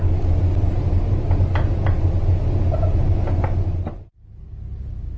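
Light clicks of red grapes and a metal spoon against a small glass cup, a few separate taps over a steady low hum. Near the end the sound drops out suddenly and comes back as a quieter steady hum.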